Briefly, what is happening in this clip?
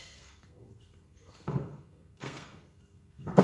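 Japanese hand plane (kanna) cutting a chamfer along the edge of a square wooden block. A few separate wooden knocks and strokes come first.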